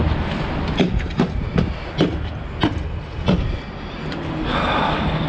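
Footsteps in boots on a gritty, salted concrete sidewalk: a series of sharp clicks, about half a second to a second apart.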